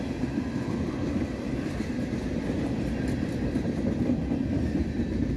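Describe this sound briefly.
Norfolk Southern mixed manifest freight train's tank cars and covered hoppers rolling past, steel wheels running on the rail with a steady, unbroken rumble.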